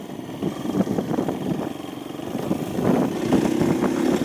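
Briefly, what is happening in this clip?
KTM 350 EXC-F single-cylinder four-stroke dirt bike engine running under way, its revs and loudness rising and falling as the throttle is opened and eased.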